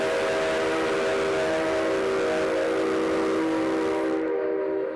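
Whistle of the C57 135 steam locomotive blowing one long, loud blast: several tones sound together over a strong hiss of air. The hiss stops about four and a half seconds in, and the tone dies away just after.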